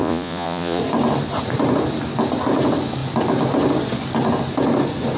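A spatula stirring thick chili sauce in a metal pan: repeated wet scraping strokes, about two a second, as seasoning powder is worked in.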